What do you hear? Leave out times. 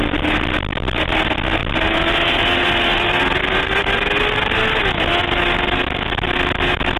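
Sportbike engine heard onboard at speed on a race track.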